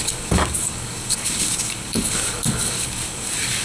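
Hard plastic toy parts clicking and tapping as they are handled and set on the toy truck: four short, light clicks.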